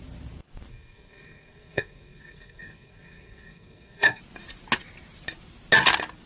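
Sharp metallic clinks of a selfie stick's metal end and loose bolts knocking against a stainless steel bowl: a few single taps, then a quick loud cluster of clinks about five and a half seconds in.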